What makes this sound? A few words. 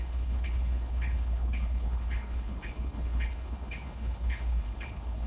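ticking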